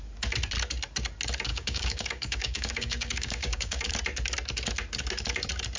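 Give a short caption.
Fast typing on a Keychron K3 low-profile mechanical keyboard fitted with clicky blue optical switches: a dense run of sharp key clicks.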